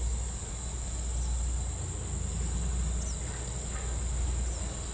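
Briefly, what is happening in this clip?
Insects droning steadily in a high, unbroken pitch, over a low steady rumble from a slowly approaching steam locomotive.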